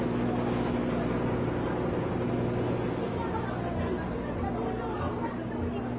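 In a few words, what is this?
machine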